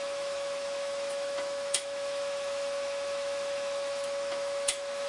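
Spool gun's wire-feed motor running with a steady whine, driving 0.8 mm aluminium wire out of the contact tip, with three sharp clicks along the way.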